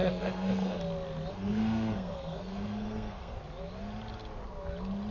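Engine of a radio-controlled Pitts Model 12 biplane running in flight, its note rising and falling about once a second as the model manoeuvres.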